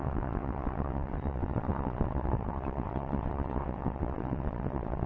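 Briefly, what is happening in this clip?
Desert race truck's engine idling, heard from inside the cab.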